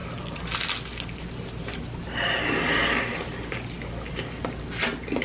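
A person eating close to the microphone: a few short wet mouth clicks of chewing, and a breathy noise about a second long in the middle.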